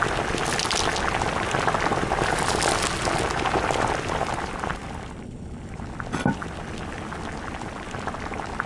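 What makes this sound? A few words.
liquid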